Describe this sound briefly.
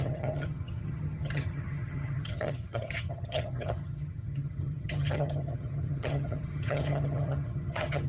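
Plastic cat ball tower clicking and knocking as kittens bat its balls around the tracks.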